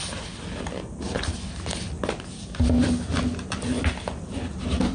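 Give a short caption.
Cardboard box flaps and plastic packaging being handled as an action-camera accessory box is opened and a plastic handlebar mount taken out: irregular crinkling and rustling, with scattered sharp clicks and knocks on a wooden tabletop.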